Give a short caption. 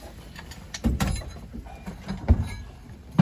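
Socket ratchet wrench clicking and metal tools and parts clinking and knocking as bolts are undone on a pickup truck's propeller-shaft joint and gearbox. The knocks come irregularly, some of them sharp.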